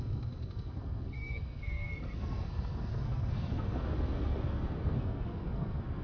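Steady rush of wind on the microphone from the airflow of paragliding flight. Two short high tones sound about one and a half seconds in.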